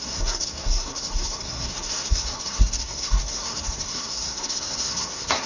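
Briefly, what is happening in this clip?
Steam hissing steadily from the vent of a stovetop pressure canner under its weighted regulator, with a few soft knocks. The canner is coming up toward 10 pounds of pressure and the weight has not yet started to rock.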